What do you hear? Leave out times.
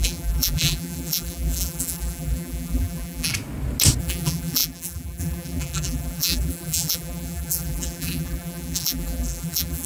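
Plastic Mathlink cubes and connector pieces clicking as they are snapped together and handled.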